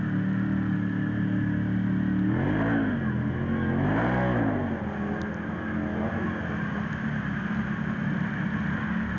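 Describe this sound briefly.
Can-Am ATV engine droning steadily as it pushes through deep water.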